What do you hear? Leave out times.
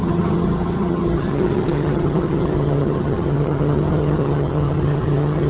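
Road bicycle riding at speed: a steady noise from air rushing over the handlebar-mounted camera.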